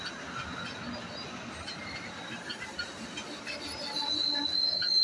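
MBTA commuter rail train running along the tracks with a rumble and a steady high-pitched wheel squeal. The squeal and the overall sound grow louder about four seconds in.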